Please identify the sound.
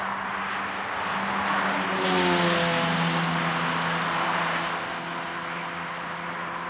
Highway Regular traffic (medium distance)
Regular traffic on Brussels’ Ring, recorded from a bridge on a Sunday afternoon.
120 degrees stereo (Sony PCM D100)